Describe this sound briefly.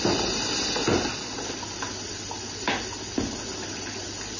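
Chopped onion and garlic sizzling in olive oil and lard in a large aluminium pot as a spoon stirs them.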